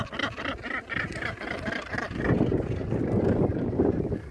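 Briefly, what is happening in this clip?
Northern gannet colony calling.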